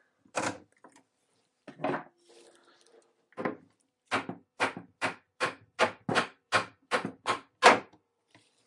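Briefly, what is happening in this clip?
One-handed bar clamp set as a spreader, its trigger pumped to force a wooden chair joint apart: a series of separate knocks and clicks.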